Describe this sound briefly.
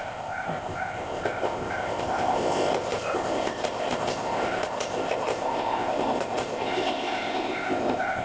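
Level-crossing warning bell ringing in a steady rhythm while a Kintetsu train passes.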